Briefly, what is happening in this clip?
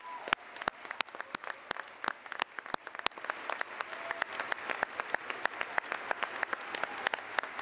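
Audience applauding: many hands clapping steadily, with single sharp claps close to the microphone standing out.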